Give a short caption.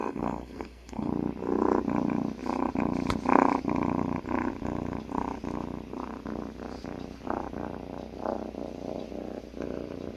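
Cat purring close to the microphone, a continuous buzz that swells and fades in uneven pulses with its breathing. Scattered small clicks and rustles come from the cat moving about on the person.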